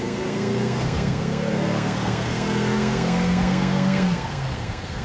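The 2332 cc air-cooled VW flat-four of a split-window bus, fitted with an SS143 exhaust, accelerating hard in second gear, heard from inside the cabin. Its note climbs steadily in pitch, then drops suddenly about four seconds in.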